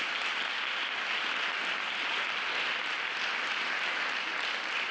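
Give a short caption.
Audience applauding.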